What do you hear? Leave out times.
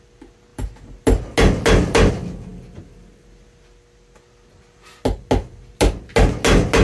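Hammer striking the heel of a boot held on a shoe last, first in quick runs of several blows.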